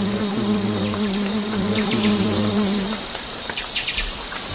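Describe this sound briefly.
Rainforest insects keeping up a steady, high-pitched chorus.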